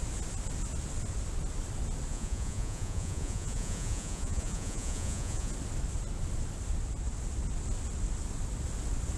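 Wind rushing over the camera microphone of a speedflyer in flight: a steady low buffeting rumble with a constant high hiss.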